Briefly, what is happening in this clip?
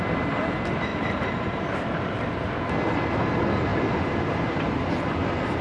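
Heavy quarry machinery such as excavators and loaders running in a steady mechanical din that shifts abruptly several times.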